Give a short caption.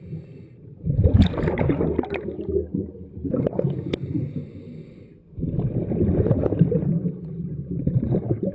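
Scuba diver's regulator exhaust heard underwater.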